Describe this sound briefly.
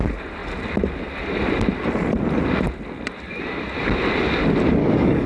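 Mountain bike rolling fast down a rough dirt trail: wind rushing over the bike-mounted microphone.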